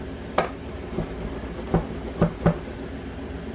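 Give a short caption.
Cheese being grated by hand on a stainless-steel box grater: irregular scraping strokes with many small clicks and knocks of the metal grater, over a steady hum.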